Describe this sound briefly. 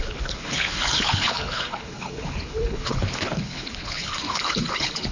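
Water sloshing against a plastic fishing kayak's hull, with scattered knocks and rustles as the angler shifts about in the kayak.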